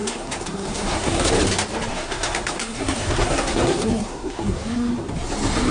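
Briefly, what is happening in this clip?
Racing pigeons cooing continuously in an enclosed loft, many birds overlapping, with a few sharp clicks among the calls.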